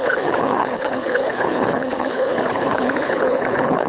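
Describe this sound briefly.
Plarail toy train's small battery motor and gears whirring steadily as it runs along plastic track, with frequent sharp clicks and clacks as the wheels pass over the track joints.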